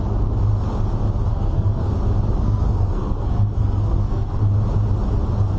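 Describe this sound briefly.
Inboard engines of a 34-foot Sea Ray cruiser running under way in rough water, a steady low drone mixed with the rush of wind and water, heard from the helm inside the canvas enclosure.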